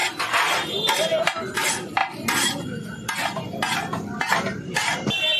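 Metal spatula scraping and clanking against a large iron tawa as chopped vegetables are tossed and stirred, in sharp irregular strokes about two a second.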